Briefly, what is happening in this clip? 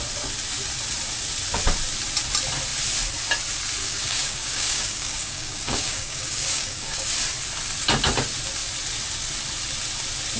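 Shredded cabbage and meat sizzling in a nonstick frying pan on a gas burner.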